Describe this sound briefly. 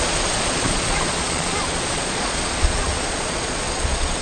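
Gusty wind rushing steadily through the surrounding trees and foliage, with occasional low buffeting on the microphone: the wind rising as a typhoon approaches.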